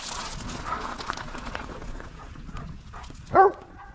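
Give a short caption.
A dog barking.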